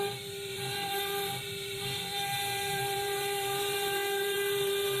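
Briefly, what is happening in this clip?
Stone CNC router's spindle running at speed with a steady high whine while its bit engraves a dark stone slab under water coolant, with a rough grinding rumble beneath.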